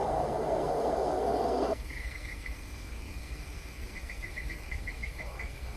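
Soft desert wind ambience that cuts off abruptly about two seconds in. It gives way to a faint night ambience with short, high insect chirps in quick runs.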